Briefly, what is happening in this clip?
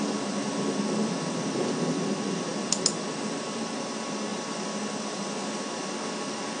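Steady rushing noise from a bald eagle nest-cam microphone, with a faint steady hum tone.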